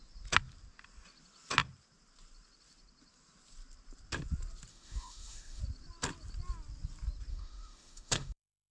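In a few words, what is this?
knocks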